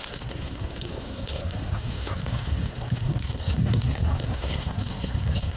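Scattered clicks, rustles and wet pats of a nylon cast net being handled while small fish are picked out of it on wet mud, with a low rumble in the second half.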